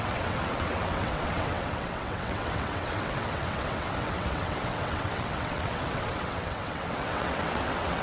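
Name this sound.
creek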